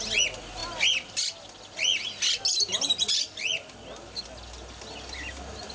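Caged budgerigars and other small pet parrots calling, a quick run of loud, repeated chirps and squawks over the first four seconds that then thins to a few fainter calls.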